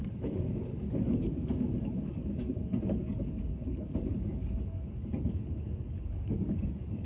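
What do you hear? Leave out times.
Limited Express Yakumo train running at speed, heard inside the passenger car: a loud, steady low rumble of wheels on rail.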